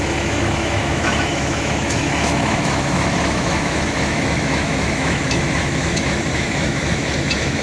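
Diesel engine of a Tadano rough-terrain mobile crane running steadily under load as it hoists a bundle of steel rebar, with a few faint ticks now and then.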